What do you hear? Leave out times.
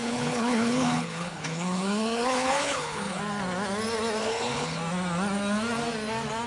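Zenoah 26cc two-stroke engines of 1/5-scale FG Mini Challenge RC cars racing, revving up on the straights and dropping off into the corners over and over.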